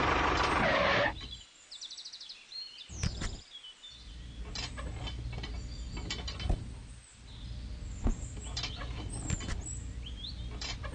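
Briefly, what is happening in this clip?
Small clicks and knocks of a model tractor's hitch and a miniature harrow being fitted together, over a low steady hum that cuts in and out several times, with faint bird chirps behind.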